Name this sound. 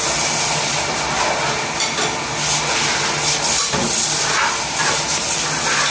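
frying pan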